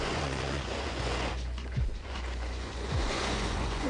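Skis hissing and scraping over groomed snow through turns, with a steady low rumble underneath.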